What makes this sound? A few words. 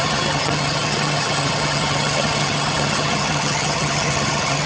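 vehicle engine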